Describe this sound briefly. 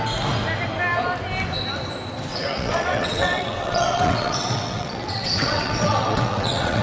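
Basketball game in a large gym: a ball bouncing on the wooden court amid the chatter and calls of players and spectators, echoing in the hall.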